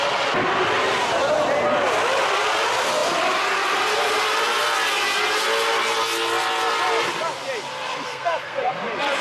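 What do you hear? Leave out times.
Drift cars sliding sideways under power: engines revving hard with rising and falling pitch, over the squeal of spinning, smoking tyres.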